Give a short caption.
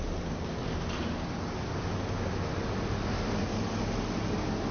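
Steady street traffic noise with a vehicle engine running close by, a low even hum under a wash of road noise.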